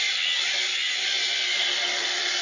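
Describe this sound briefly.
Angle grinder with an abrasive cutting disc cutting through a steel I-beam, a loud steady grinding whine.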